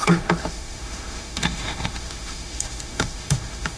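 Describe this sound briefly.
Scattered sharp clicks and taps of a small circuit board being handled and pressed onto its new standoffs.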